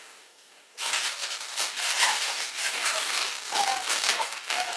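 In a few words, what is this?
puppy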